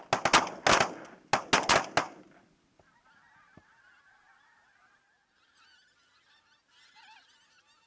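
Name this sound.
geese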